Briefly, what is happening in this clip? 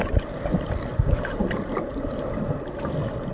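Muffled underwater water noise heard through a GoPro camera's waterproof housing while swimming: irregular rushing and gurgling, with a few sharp knocks.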